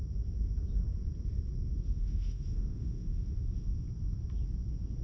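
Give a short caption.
Wind buffeting the camera's microphone outdoors: a steady, unsteady-edged low rumble.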